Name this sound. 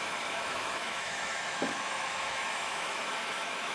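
heat gun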